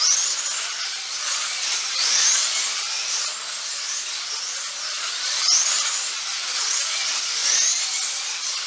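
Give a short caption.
1/24 scale GTP slot cars racing: high-pitched electric motor whine.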